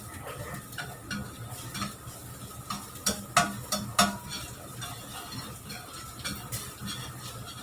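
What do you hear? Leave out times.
Chopped garlic and ginger sizzling in hot oil in a frying pan, stirred with a spatula that scrapes and clinks against the pan.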